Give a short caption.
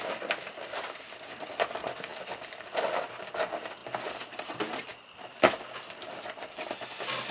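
Rustling and light knocks of braided modular power-supply cables being handled and packed back into their fabric bag.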